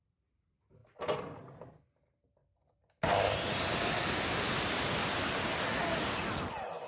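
Electric mitre saw cutting through a timber board. A short knock comes a little over half a second in. Then the saw starts abruptly and runs loud for about three and a half seconds, after which it drops off and winds down with a ringing tone.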